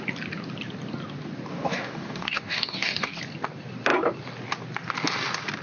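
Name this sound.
pouring liquid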